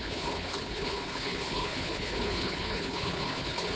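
Curry masala sizzling in a metal pot as a spoon stirs in freshly added yogurt: a steady hiss with a few light clicks of the spoon against the pot.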